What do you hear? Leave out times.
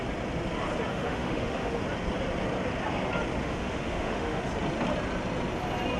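Steady low rumble of a car engine running close by, with faint, indistinct voices over it.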